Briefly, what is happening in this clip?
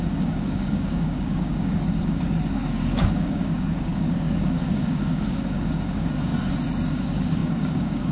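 JCB 3DX backhoe loader's diesel engine running steadily under load as the backhoe arm digs soil, with three short rushes of noise spread through.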